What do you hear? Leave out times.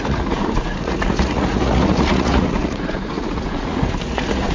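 Calibre Triple B mountain bike ridden along a trail, with the rolling noise of the tyres and scattered clicks and rattles from the bike.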